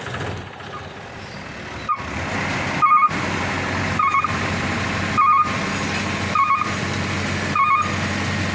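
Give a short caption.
Mitsubishi truck's diesel engine running.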